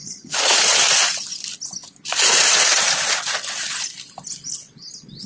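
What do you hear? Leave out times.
Plastic tarp rustling and flapping as it is unrolled and shaken out.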